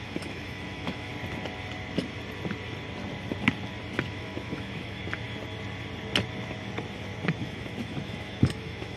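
Footsteps on a temporary walkway of rubber ground-protection mats: scattered light taps and clicks, roughly one a second, over a steady low hum.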